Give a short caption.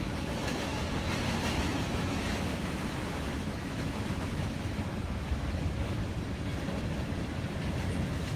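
Freight train led by two GE Dash 9 diesel locomotives.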